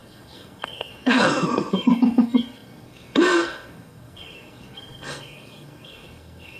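A person's short vocal outbursts, not words: a noisy cough-like onset followed by a quick run of voiced sounds about one and a half seconds in, then one more brief voiced sound a second later. Birds chirp faintly in short high notes throughout.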